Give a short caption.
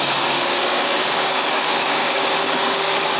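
A 10-inch corded table saw running at full speed with a steady whine, its blade ripping a deck board lengthwise.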